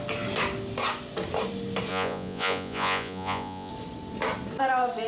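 Butternut squash, carrot and onion frying in oil in a non-stick frying pan, sizzling steadily while a wooden spoon stirs them, scraping and knocking against the pan in irregular strokes.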